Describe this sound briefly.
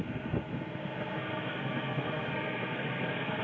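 Chinese diesel air heater running, its blower motor whirring steadily, with several steady hum tones over a rough rumbling noise.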